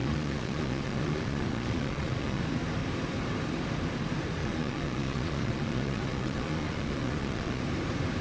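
Steady outdoor background noise: an unbroken low rumble with hiss, without separate events, of the kind that distant traffic makes.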